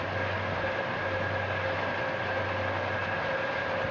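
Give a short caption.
Freight train's diesel locomotives and wheels running at track speed, heard from inside a car pacing alongside, blended with steady road and wind noise.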